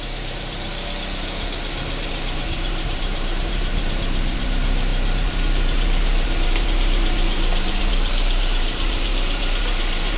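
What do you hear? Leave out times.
Toyota Yaris 1.3 16V four-cylinder petrol engine idling steadily.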